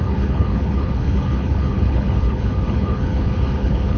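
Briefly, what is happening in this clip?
Cabin sound of a CRJ-900 landing: the rear-mounted General Electric CF34 turbofans give a steady whine over a loud, low rumble.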